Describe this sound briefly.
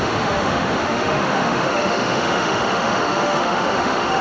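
Night train rolling slowly along the rails of a ferry's enclosed train deck: a steady rumble and hiss with a faint high whine through most of it.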